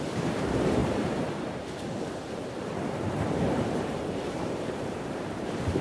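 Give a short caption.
Sea water rushing and splashing along the hull of a wooden gulet under way, with wind buffeting the microphone.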